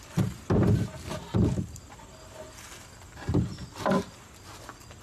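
Lengths of wooden lumber knocking and thumping as they are handled and laid down on a plywood work surface. There are about five dull knocks, the loudest and sharpest about half a second in.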